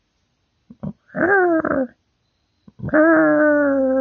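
Two drawn-out wordless vocal calls with a slightly falling pitch, a short one and then a longer one about a second later.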